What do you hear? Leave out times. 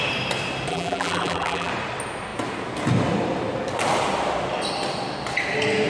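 Badminton rally.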